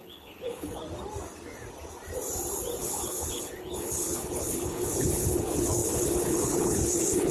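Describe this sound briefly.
Electric multiple unit (EMU) suburban train arriving and running in alongside a platform.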